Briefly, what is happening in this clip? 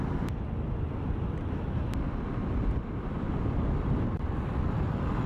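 Motorcycle riding at road speed, heard from the rider's own microphone: a steady low rumble of engine, tyres and wind.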